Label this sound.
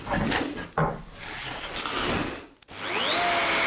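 router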